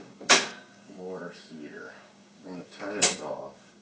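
Two sharp clicks, about two and a half seconds apart, with low, indistinct voices between them.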